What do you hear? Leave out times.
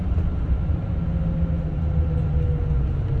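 Inside a moving VDL Citea SLF 120 Electric city bus: steady low road rumble with the electric drive's whine, its pitch sliding down and back up with the bus's speed.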